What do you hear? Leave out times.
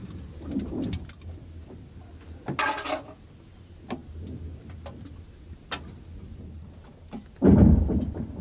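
Spring lake ice cracking and shifting along the shore: scattered pops, knocks and low thuds.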